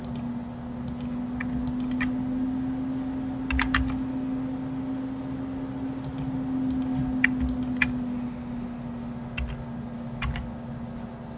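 Scattered computer keyboard keystrokes and mouse clicks, irregular and often in quick pairs, over a steady low hum.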